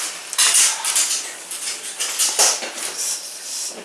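Zipper on a heated blanket wrap being pulled up in several short strokes, with fabric rustling. It is loudest about a second in and again near three seconds.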